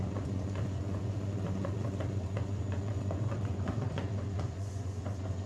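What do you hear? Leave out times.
Electric meat grinder running with a steady hum while it crushes bars of soap. Scattered crackling and crunching comes from the soap being forced through the grinder plate.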